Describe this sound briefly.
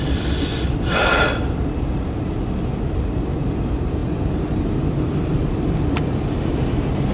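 Empty autorack freight cars rolling past on the rails: a steady low rumble of wheels and cars.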